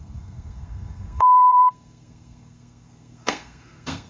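A single censor bleep: a steady, pure, fairly high beep about half a second long that cuts in and out abruptly, with all other sound muted beneath it. Faint room tone surrounds it, and a brief short sound comes near the end.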